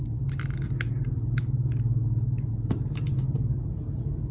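Several short, sharp clicks and snips over a steady low hum.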